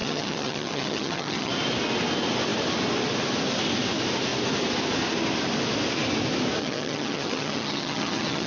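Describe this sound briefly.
Steady, even background noise of a busy tiled public hall, with no single sound standing out.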